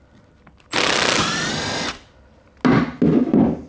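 A 12-volt cordless driver runs for about a second, loud at first and then a steady whine as it spins out the screws holding the pressure relief valve in the Mercedes OM651 oil filter housing. Three or four loud knocks follow as the driver and the part are knocked and set down on a wooden board.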